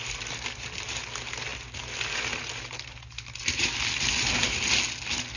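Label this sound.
foil balloon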